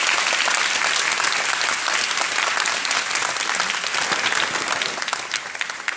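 Audience applauding, many hands clapping at once, thinning and fading near the end.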